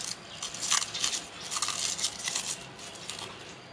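Crisp rustling and crunching of fresh lemongrass stalks being pushed into the mouth of a whole fish, in short irregular bursts that die down after about three seconds.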